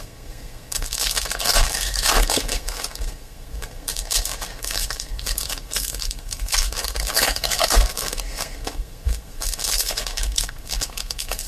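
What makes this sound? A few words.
foil wrapper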